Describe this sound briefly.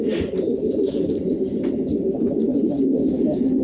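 Domestic pigeons cooing in a steady, low murmur that does not break.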